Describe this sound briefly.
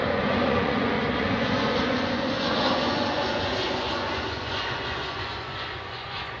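Airbus A320-214's CFM56 jet engines at approach power as the airliner flies low past on final.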